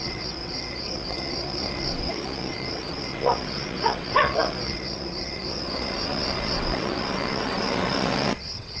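Crickets chirping in a steady pulsing trill, with a dog barking about four times near the middle. A hissing rush of noise swells toward the end and cuts off suddenly.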